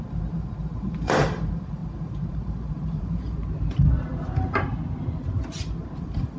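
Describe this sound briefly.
Sharp impacts of thrown darts striking a dartboard and the wall below it.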